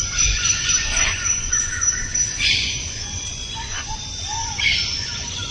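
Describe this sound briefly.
Rainforest soundscape: many different birds calling and chirping in short phrases over a steady high insect drone and a rapidly pulsing trill.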